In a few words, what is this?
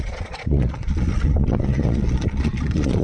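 wind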